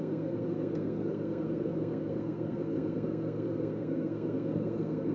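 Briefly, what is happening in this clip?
A steady low mechanical hum.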